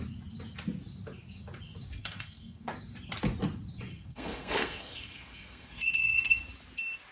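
Scattered light clicks and taps of hand tools at work under a 2020 Honda Odyssey, then the minivan's dashboard warning chime beeping in two short pulsed bursts inside the cabin.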